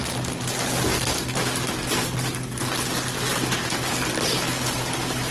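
Plastic poly mailer bag rustling and crinkling as it is opened and the plastic-wrapped clothes inside are pulled out, with a few sharper crackles.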